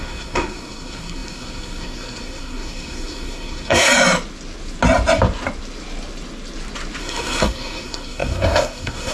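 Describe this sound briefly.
A kitchen knife chopping cooked steak on a wooden cutting board: irregular sharp knocks of the blade on the board.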